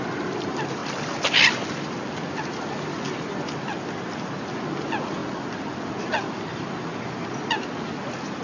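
Scattered short calls from water birds, with the loudest about one and a half seconds in and a brighter cluster near the end, over a steady low background noise.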